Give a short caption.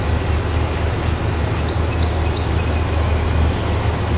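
Steady low rumble.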